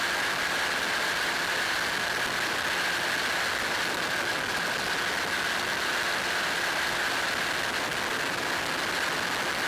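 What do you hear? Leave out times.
Flex-wing microlight trike in steady cruise: the engine and propeller drone on without change, mixed with heavy wind rush over the open cockpit. A constant high whine runs through it.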